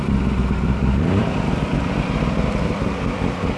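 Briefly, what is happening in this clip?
Suzuki LJ 4x4's small engine revving under load as it crawls over rocks.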